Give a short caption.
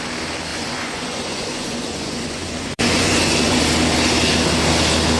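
UH-60 Black Hawk helicopters running with rotors turning, one lifting off: a steady drone of twin turboshaft engines and rotor blades.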